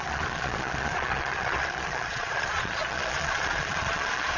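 Ownboard Zeus Pro electric skateboard rolling along on 127 mm TPU wheels: a steady low rumble with a faint steady motor whine over it.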